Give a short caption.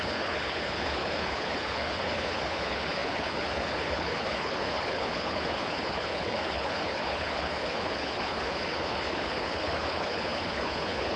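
Shallow river water rushing steadily over rocks.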